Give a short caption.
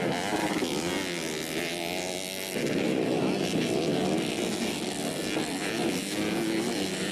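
Modified 125cc four-stroke underbone motocross bikes racing. Their engines overlap, revving up and down in pitch as the riders accelerate, shift and back off through the track's turns and jumps.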